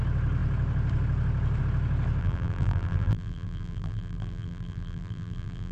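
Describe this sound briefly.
Toyota LandCruiser Troopcarrier engine idling close by.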